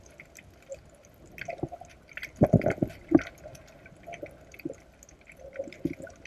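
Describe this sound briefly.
Underwater sound heard through a camera's waterproof housing: faint water noise and crackle, broken by scattered clicks and a few louder knocks.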